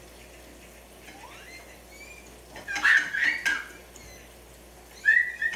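A toddler's high-pitched squeals and squeaks: a quick cluster about three seconds in, and a longer held squeal near the end.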